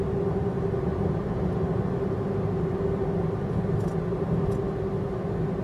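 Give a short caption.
Steady road noise inside a moving car's cabin: a low rumble of tyres and engine with a constant hum running through it.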